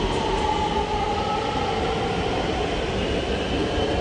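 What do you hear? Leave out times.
Electric metro train of the Lahore Orange Line running along a station platform: a steady rumble of wheels on rail under an electric motor whine that rises and falls in pitch.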